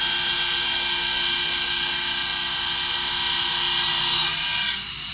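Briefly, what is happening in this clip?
CNC profile grinder's wheel rough-grinding a profile knife.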